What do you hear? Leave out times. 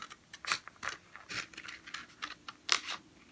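Scissors snipping through a sheet of paper, with the paper crinkling as it is turned: a run of short, irregular clicks and crackles.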